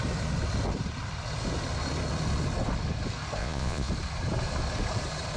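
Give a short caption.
1928 Holt Model 36 pull-type combine at work: its engine and threshing machinery run steadily, together with the crawler tractor pulling it.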